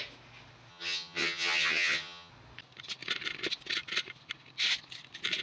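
Small handling noises: a cable being moved and rubbing, then a run of quick clicks and scrapes as a screwdriver works the screw terminals of an LED power supply.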